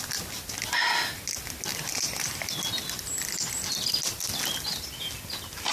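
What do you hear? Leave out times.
Plastic shrink-wrap being torn and crinkled off a DVD case: crisp rustling with many sharp clicks and a couple of brief high squeaks of stretched plastic.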